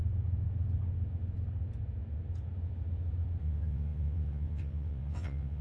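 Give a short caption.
Steady low rumble, with a few light clicks of chopsticks and a spoon against rice bowls.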